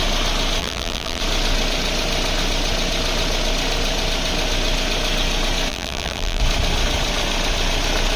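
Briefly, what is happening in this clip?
Mercedes-Benz M102 2.0-litre eight-valve four-cylinder engine running steadily at idle on a test stand, fuel-injected by a homemade ECU in place of its original carburettor, exhausting through a bare downpipe.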